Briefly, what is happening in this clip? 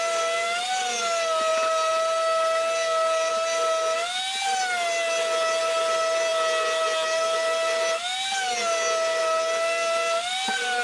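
Electric random orbital sander running on wood, smoothing a glued-in inlay flush. It is a steady high whine whose pitch rises briefly several times.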